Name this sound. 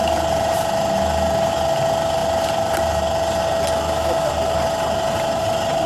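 oil jug cap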